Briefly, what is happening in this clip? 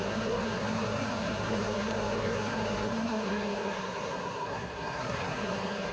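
Truck engine running to power a truck-mounted hydraulic crane as it lifts a teak log, its speed rising and falling several times with the lifting.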